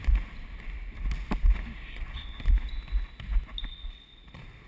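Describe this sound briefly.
A basketball bouncing on a hardwood gym floor during play.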